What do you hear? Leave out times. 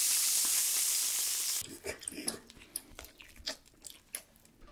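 Close-miked eating sounds: wet chewing, biting and slurping with many sharp smacks and clicks.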